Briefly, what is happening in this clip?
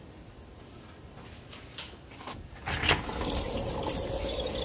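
A sharp click.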